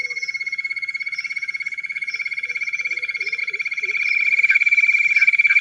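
Jungle bush quail calling: a high, rapid, steadily pulsed trill held without a break, growing louder about two-thirds of the way through.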